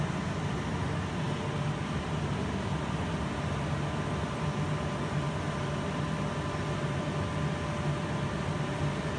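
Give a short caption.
Large Ernault Somua CNC lathe powered up and running: a steady low mechanical hum with a faint, even whine over it.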